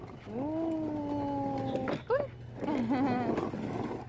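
A young child's voice vocalizing without words: a long held 'aah' that sags slightly in pitch, a short rising squeal, then a wobbling, trilled sound.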